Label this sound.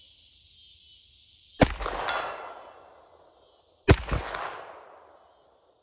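gunshot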